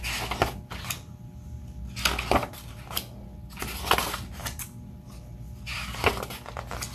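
Pages of a hardcover picture book being turned by hand: several papery swishes and rustles, each ending in a light slap as the page settles.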